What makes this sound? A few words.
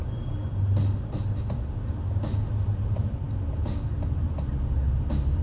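rumble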